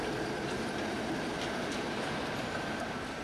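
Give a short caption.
PCC streetcar rolling past, with the steady rumble of steel wheels on the rails.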